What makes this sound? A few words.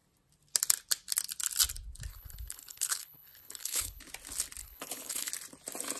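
soap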